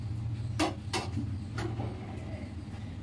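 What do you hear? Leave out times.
Sharp clicks and knocks of cookware and utensils while rotis are rolled and cooked on a tawa.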